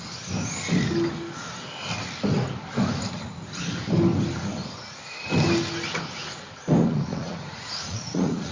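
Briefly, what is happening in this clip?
1/10-scale electric 2wd stock buggies racing: the high whine of their brushless motors rises and falls as they accelerate and brake.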